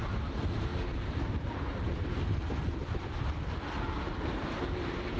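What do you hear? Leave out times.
Freight cars of a CSX coal train rolling past close by: a steady rumble and clatter of steel wheels on the rails.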